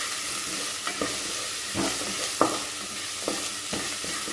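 Chopped carrot and onion sizzling in hot oil in a pressure cooker pan while a wooden spatula stirs them, its strokes scraping and knocking against the pan a few times.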